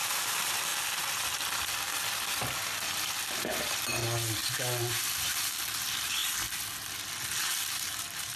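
Beef stock hitting a hot pan of shallots and crushed peppercorns in oil and butter: a loud sizzle that gradually dies down as the liquid cools the pan. A spatula stirs through the sauce, with a couple of sharp knocks against the pan about four seconds in.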